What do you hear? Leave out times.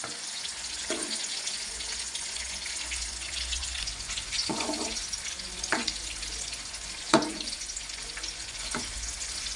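Scrambled egg and vegetable filling sizzling in a frying pan while a wooden spatula stirs it, with short scrapes and knocks of the spatula against the pan over a steady hiss.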